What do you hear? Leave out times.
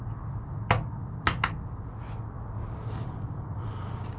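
About seven sharp clicks and taps, irregularly spaced, two of them close together, over a steady low hum: hands working small switches and metal fittings.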